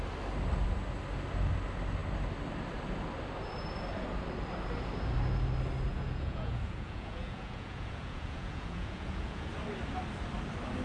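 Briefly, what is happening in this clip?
City street traffic noise: a steady low rumble of passing cars and buses.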